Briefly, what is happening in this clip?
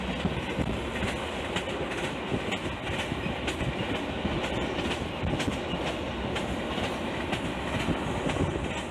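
A train running at speed, heard from aboard: a steady rumble with the clickety-clack of wheels going over the rails.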